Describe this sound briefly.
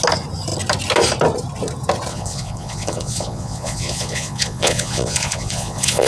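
Irregular metallic clicks and clinks of hand tools and parts being handled while working on a car engine, over a steady low hum.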